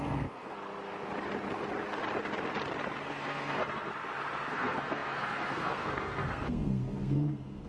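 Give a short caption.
Car engine at wide-open throttle accelerating hard in a roll race.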